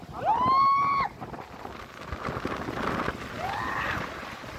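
Steady rushing roar of water pouring through a dam's open spillway gates. Near the start a loud high call rises in pitch and holds for about a second, and a shorter rising call comes later.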